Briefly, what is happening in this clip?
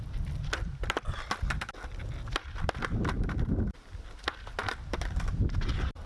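Skateboard wheels rolling on rough asphalt in three stretches, with sharp clacks of the board being popped and slapping the ground during kickflip attempts.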